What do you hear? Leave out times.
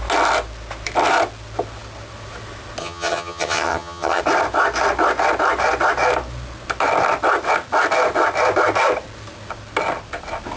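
Small hand file rasping on a freshly sand-cast silver pendant, cleaning up the as-cast surface. It comes in runs of quick back-and-forth strokes with short pauses between.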